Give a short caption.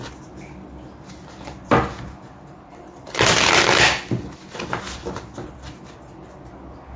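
A deck of tarot cards being riffle-shuffled by hand.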